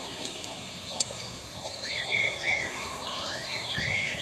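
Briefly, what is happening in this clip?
Small birds chirping and trilling in quick, short high calls throughout.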